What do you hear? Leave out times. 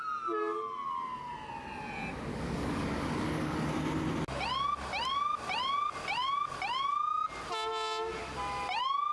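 Emergency vehicle siren sounding in short rising chirps, repeated in quick clusters.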